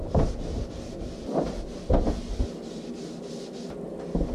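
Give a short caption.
A cloth being rubbed back and forth over a wooden door panel, wiping on wood stain in repeated strokes.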